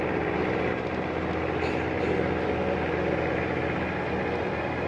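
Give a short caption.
Cruise boat's engine running steadily.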